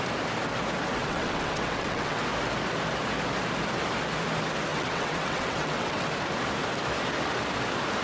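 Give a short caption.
Heavy rain falling steadily: an even, unbroken hiss with faint scattered drop ticks.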